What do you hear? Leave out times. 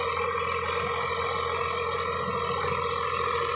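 Powertrac 439 Plus tractor's three-cylinder diesel engine running steadily under load while driving a 66-blade rotavator through grass and stubble, with a steady whine over the engine.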